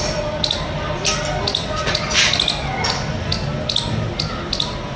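Hand scissors snipping hair: about eight short, sharp snips at irregular intervals.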